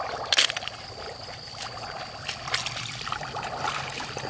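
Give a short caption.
Shallow paddy water splashing and trickling around wading feet and hands picking snails from the mud, with sharp clicks as handfuls of snails are tossed into a bamboo basket.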